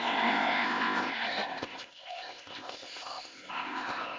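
Cattle mooing: one long, loud moo lasting about two seconds, then a second, shorter moo near the end.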